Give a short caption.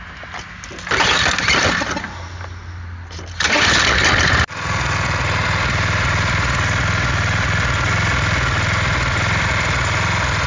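Briggs & Stratton small engine on a pressure washer being started.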